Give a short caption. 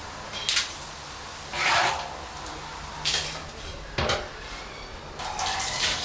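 Hot meat broth poured from a stainless steel stockpot into a large copper pot.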